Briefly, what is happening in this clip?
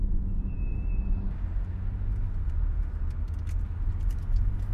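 Cadillac XT5 driving at highway speed: steady low rumble of road and engine noise.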